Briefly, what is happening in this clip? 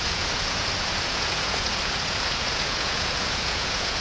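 Steady rain falling on a puddled asphalt road and the surrounding trees.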